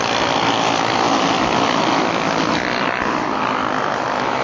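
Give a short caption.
A pack of Honda CB 300R single-cylinder race motorcycles giving a faint, steady drone as they run at reduced speed under a yellow flag.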